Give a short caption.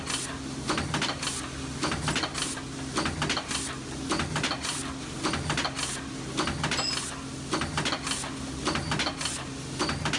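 Aluminium foil container press with a two-cavity smooth-wall mould stamping containers from foil strip. It gives a fast, even rhythm of metallic clacks over a steady machine hum.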